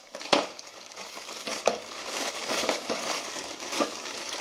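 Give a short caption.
Plastic packaging crinkling and rustling as a cardboard box is pulled out of a plastic mailer bag and its flaps are opened.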